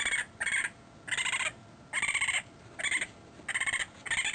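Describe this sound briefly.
Raccoon screams.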